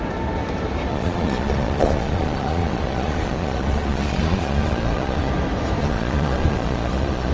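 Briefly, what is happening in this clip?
Steady low rumble of road traffic and idling vehicles.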